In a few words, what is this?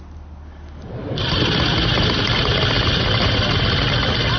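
power drill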